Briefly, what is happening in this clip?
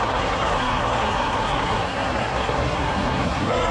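Semi tractor's diesel engine running steadily.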